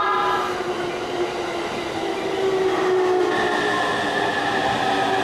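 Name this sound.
train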